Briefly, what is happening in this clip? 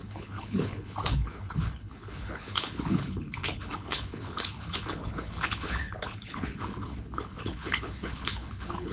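A person chewing and smacking while eating a home-cooked curry meal, an irregular string of short mouth clicks and bites.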